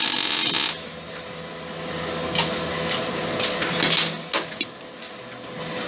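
A MIG welder's arc crackles loudly as it spot-welds a steel cab corner patch panel, then cuts off about half a second in. A few sharp clicks and taps follow over a low steady hum.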